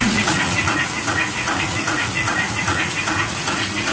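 Flour clay packing machine running at speed, a steady hum under a fast, regular clatter as it wraps clay sticks into packs.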